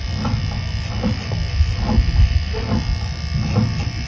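Cordless electric pet clipper running with a steady high-pitched whine as its blade trims a small dog's fur.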